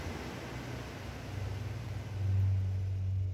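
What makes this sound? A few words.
background noise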